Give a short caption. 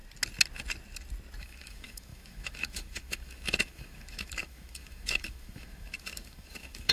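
Underwater inside a steel shipwreck: irregular sharp clicks and metallic clinks from a scuba diver's gear knocking on the hull.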